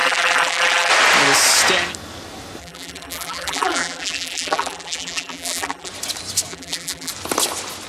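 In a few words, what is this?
tennis match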